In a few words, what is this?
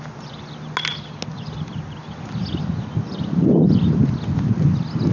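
baseball bat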